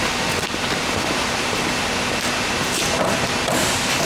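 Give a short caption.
Beech 18 cabin door being worked open: a few scattered clicks and knocks of the latch and door.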